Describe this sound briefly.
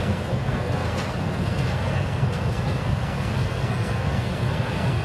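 Double-stack intermodal container train rolling past at speed: a steady low rumble of steel wheels on the rails, with the clack of wheels passing over rail joints.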